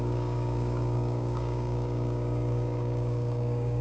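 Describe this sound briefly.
Capsule espresso machine's pump humming steadily while it brews, coffee streaming into the cup.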